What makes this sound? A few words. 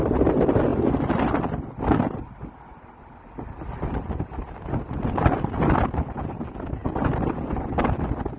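car engine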